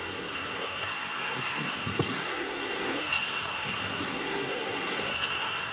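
Hollow-chisel mortiser running, its electric motor giving a steady hum with a thin high whine, while the square chisel and auger bit cut into a weathered railroad timber. The tone rises and falls as the bit takes load, with a few sharp knocks, one about one and a half seconds in and another about three and a half seconds in.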